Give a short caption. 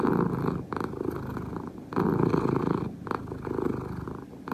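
Domestic cat purring steadily.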